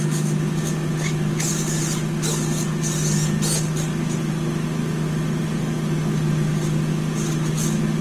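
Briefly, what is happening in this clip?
Small hobby servos on an RC crawler's camera gimbal whirring in short, scattered bursts as they move the mount, over a steady low hum from the powered-up rig. The gimbal's response is not yet set up correctly.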